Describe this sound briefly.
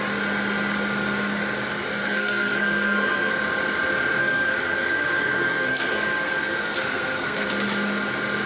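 Steady machinery din of an HDPE pipe production line and its coiler.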